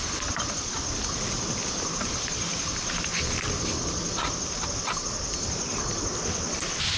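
Insects chirring steadily, with a few sharp clicks and knocks of a metal climbing stick and its rope being fastened to a tree trunk. Near the end a louder hiss comes in.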